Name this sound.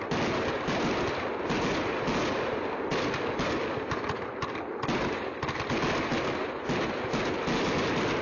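fireworks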